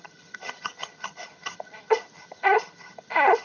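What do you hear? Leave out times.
A sleeping newborn baby making small vocal noises.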